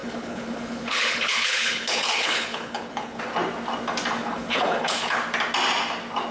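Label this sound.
metal tools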